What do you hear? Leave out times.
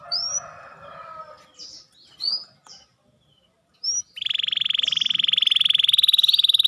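Domestic canary singing loudly in long phrases with short pauses. The phrases mix quick rising chirps, long even rolling trills, runs of sweeping notes and very fast high buzzy trills.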